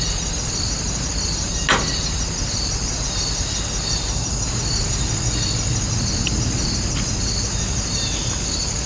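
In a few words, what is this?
insects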